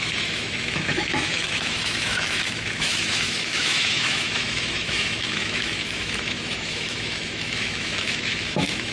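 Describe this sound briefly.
Eggs frying in a non-stick pan.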